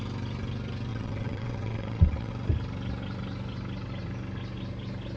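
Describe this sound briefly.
A motor boat's engine running at a steady low pitch, slowly fading away.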